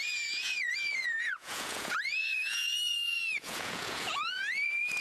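A young child screaming, three long high-pitched shrieks of about a second and a half each with short breaths between.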